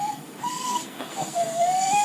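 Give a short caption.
Four-week-old puppy whining.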